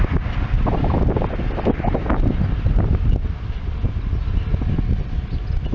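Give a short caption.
Wind buffeting the microphone of a camera riding along on a moving bicycle.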